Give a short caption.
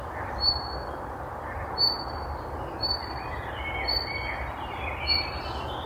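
Birdsong over a faint, steady outdoor background.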